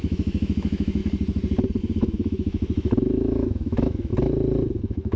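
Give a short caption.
Yamaha Grizzly 700 ATV's single-cylinder four-stroke engine running steadily under way, heard from a camera mounted on the quad's front.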